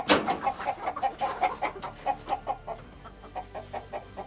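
Domestic hen clucking in a quick, even run of short clucks, about four a second, growing fainter toward the end. A single sharp knock sounds just after the start.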